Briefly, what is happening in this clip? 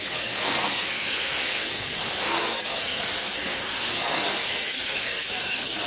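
Glass-bottle rinser-filler-capper triblock on a beer bottling line running: a steady hiss of spray and air over a faint, regular machine clatter.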